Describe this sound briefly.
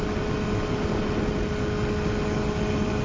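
Sport-bike engine running at a steady, unchanging engine speed while the motorcycle cruises, under a constant rushing noise.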